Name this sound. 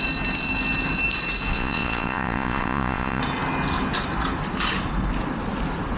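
whine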